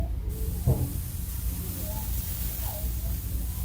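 Airbrush spraying paint, heard as a faint steady hiss, with a soft knock about a second in.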